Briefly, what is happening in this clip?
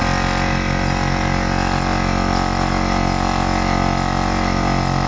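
Gobege heavy-duty portable air compressor running steadily while it pumps up a large truck tire through its hose. It has a fairly low, muffled drone rather than a high-pitched whine.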